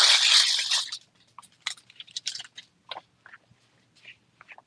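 Trading cards and pack wrappers handled on the table: a loud crinkling rustle for about the first second, then scattered light clicks and taps.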